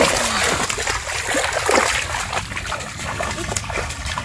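Feet wading through shallow, muddy floodwater, with irregular splashes and trickling water.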